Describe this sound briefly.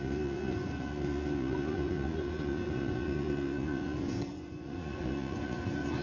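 Jet airliner's engines heard from inside the cabin during the climb after takeoff.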